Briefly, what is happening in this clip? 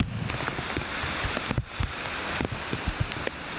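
Steady rain, with many sharp clicks of raindrops hitting the plastic bag covering the microphone.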